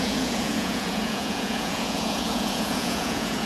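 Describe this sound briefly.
Freight train of open-top gondola wagons rolling past.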